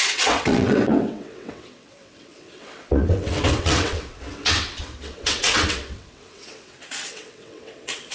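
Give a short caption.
Kitchen handling noises.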